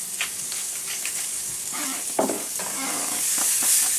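Finely diced carrot, onion and celery sizzling as they sauté in a small frying pan, with scattered light clicks and one sharper knock about halfway through. The sizzle grows louder near the end.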